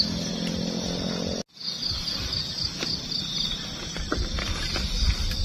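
Insects chirping steadily in quick pulses, about four or five a second. The sound drops out for an instant about a second in. After that, a few light clicks and rustles come from camping gear being handled at the tent.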